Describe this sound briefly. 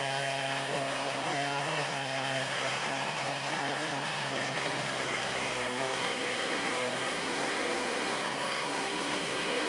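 Stihl 044 two-stroke chainsaw cutting through a log under load.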